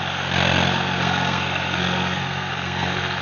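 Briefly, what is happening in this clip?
Diesel engine of a 47 hp four-wheel-drive tractor running steadily as it pulls a rear-mounted tiller through dry soil.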